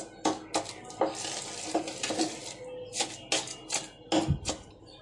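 A wooden pestle pounding in a wooden mortar, mashing Indian olives (jolpai) into a wet paste. About a dozen irregular knocks come two or three a second, and the loudest and deepest comes near the end.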